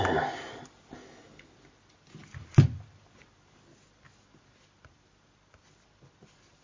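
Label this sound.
tablet handling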